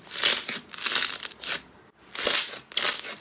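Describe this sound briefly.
Crunchy bead-filled slime being squeezed and pulled by hands, giving dense bursts of crackling.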